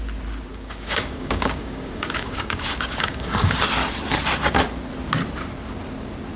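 Glossy photo prints and a magazine being shuffled and slid over one another by hand: a run of light paper clicks and rustles, thickest in the middle, with the sharpest snap about two-thirds of the way in.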